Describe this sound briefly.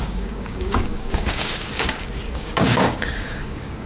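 Plastic wrapping crinkling and a stack of foil trading-card packs being handled and shuffled: faint, scattered crinkles and taps.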